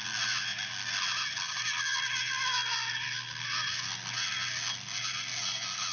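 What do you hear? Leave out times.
Handheld rotary tool grinding the aluminium port of an F6A DOHC turbo cylinder head, its motor humming under the rasp of the bit.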